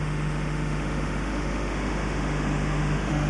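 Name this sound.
electrical hum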